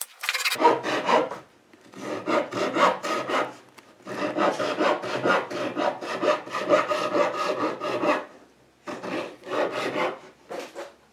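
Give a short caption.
A hand blade scraping along the bark and wood of an elm log in runs of quick rasping strokes, with short pauses between the runs.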